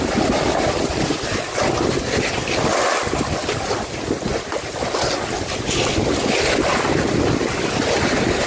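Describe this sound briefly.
Wind buffeting the microphone over the wash of sea water around a wooden outrigger fishing boat. Occasional sharp knocks come from fish and plastic basins being handled on the deck.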